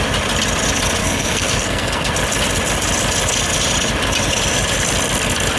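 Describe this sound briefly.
Wood lathe running while a hand chisel cuts a spinning wooden rolling pin. Scraping cuts come and go in strokes over the steady running of the machine.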